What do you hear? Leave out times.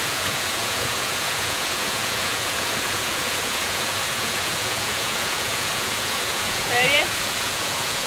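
Small waterfall pouring into a rock pool, a steady rushing hiss throughout.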